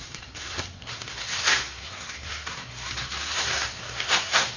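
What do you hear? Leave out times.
Brown kraft packing paper crinkling and rustling as it is unwrapped by hand, in irregular crackles with a few louder crunches.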